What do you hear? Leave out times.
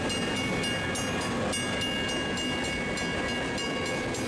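Freight train cars rolling steadily through a level crossing, their wheels clattering and rumbling on the rails. A Western Cullen Hayes mechanical crossing bell rings continuously over the train's noise.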